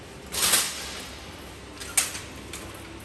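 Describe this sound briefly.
Hard-shell suitcases rolling on their wheels across a smooth terminal floor, a steady low rumble.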